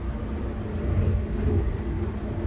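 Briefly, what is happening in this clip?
Passenger train running along the line, heard from inside the carriage.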